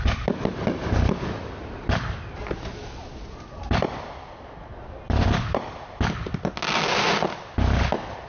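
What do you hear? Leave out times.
Fireworks going off: a rapid, irregular series of bangs and crackles.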